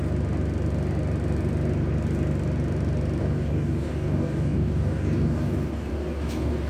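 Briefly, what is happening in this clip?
Bus engine and drivetrain heard from inside the passenger saloon, with road noise. The low hum rises and falls in pitch a few times as the bus pulls away and slows.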